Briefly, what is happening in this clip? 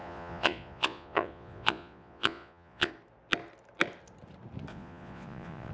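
Hammer blows driving wooden wedges into an ash log to split it along the grain: sharp wooden knocks in bursts of several strikes with pauses between.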